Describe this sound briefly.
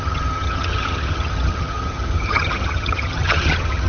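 Water splashing and lapping right at a camera held at the river's surface by a swimmer.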